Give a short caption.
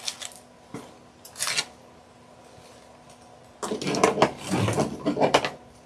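Rustling and handling noises from paper coffee filters and lace being pressed and arranged, in a few short bouts.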